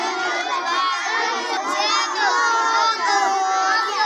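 A large group of children reading their lessons aloud at the same time, many loud, high, overlapping voices without a break.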